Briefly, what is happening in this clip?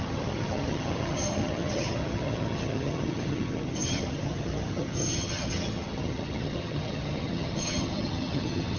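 Alstom Metropolis Sydney Metro train approaching and passing close by over curved points.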